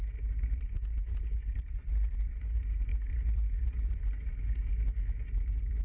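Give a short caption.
Riding noise from a bicycle rolling over snow.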